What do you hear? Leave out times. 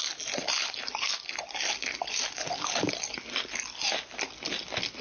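Close-miked mouth sounds of a person biting and chewing crispy fried chicken nuggets and fries: continuous, irregular crunching with no talking.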